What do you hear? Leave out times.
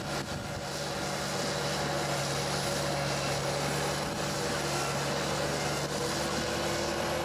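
Caterpillar D6C crawler bulldozer's diesel engine running hard while it pushes soil, with a high whine above the engine note.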